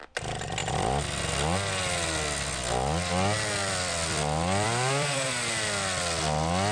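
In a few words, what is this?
scooter engine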